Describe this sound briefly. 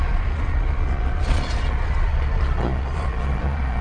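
Semi-truck diesel engine idling steadily.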